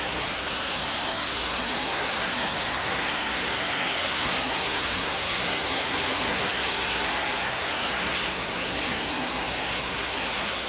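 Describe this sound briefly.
Small sea waves breaking and washing up onto a sandy beach.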